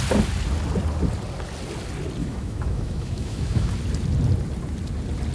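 Low, steady rumbling noise of wind and rushing water, with a few faint soft knocks.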